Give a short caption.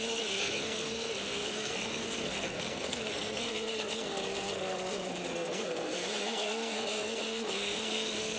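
Racing kart engine heard from on board, revving up and down as the kart laps.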